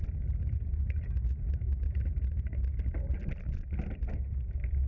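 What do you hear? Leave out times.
Bicycle riding over a rough trail, heard from a bike-mounted camera: a steady low rumble of wind and tyre noise, with frequent clicks and rattles as the bike and its bag jolt over bumps.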